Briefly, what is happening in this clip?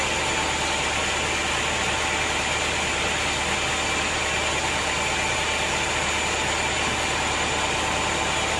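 Horizontal band sawmill running steadily: an even mechanical drone with thin, steady high tones over it.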